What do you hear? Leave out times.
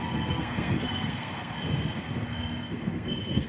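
Reversing alarm of an articulated dump truck backing up, beeping at an even rate over a low rumble of heavy diesel machinery.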